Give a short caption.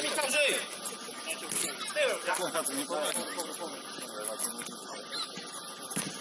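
Players' voices calling out on the pitch.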